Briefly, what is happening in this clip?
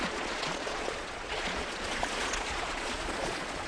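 Small lake waves lapping and splashing against a rock shoreline.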